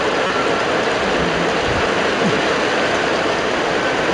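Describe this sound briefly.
Steady rain falling, an even hiss that holds the same level throughout.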